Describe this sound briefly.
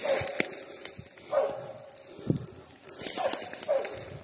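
Hunting dog barking repeatedly and irregularly at a wounded wild boar it is holding at bay.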